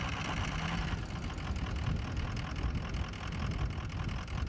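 Pickup truck engine running steadily while it pulls a stuck SUV out of snow on a tow strap, with a higher hiss over it that eases about a second in.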